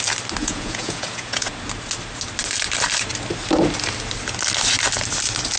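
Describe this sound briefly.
Trading card pack wrapper being torn open and crinkled by hand.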